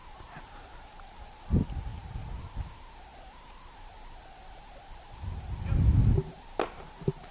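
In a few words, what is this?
microphone noise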